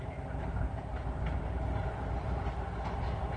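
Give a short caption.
Diesel engine of a D1 diesel-train motor car running steadily under load up a grade, a continuous low drone. The wheels click now and then over rail joints.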